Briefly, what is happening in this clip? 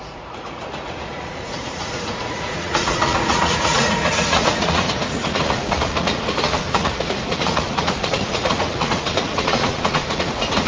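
A JR Freight container train hauled by an EF210 'Momotaro' electric locomotive passing at speed.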